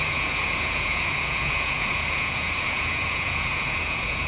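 Steady rush of the FlowRider's sheet of water streaming up the sloped riding surface, a constant even hiss with a low rumble beneath.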